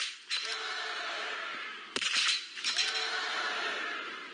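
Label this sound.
rifle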